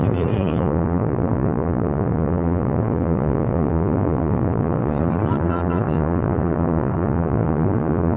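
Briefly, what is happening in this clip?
Steady, unbroken roar of a flash flood and debris flow tearing down a mountain gorge.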